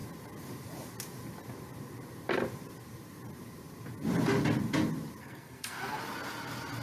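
Handheld craft heat tool switched on about five and a half seconds in, its fan motor spinning up with a brief rising whine and then running steadily. Before that, a single knock and a short burst of rustling from handling tissue and materials on the table.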